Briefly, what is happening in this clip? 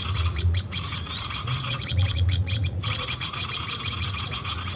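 A recorded bird call played loudly through a small MP3 player's speaker as a lure for bird trapping. The chirps are fast and unbroken.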